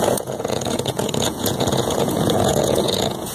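Fine, dense crackling of sleet pellets on a car's hood and windshield, a little louder about two and a half seconds in.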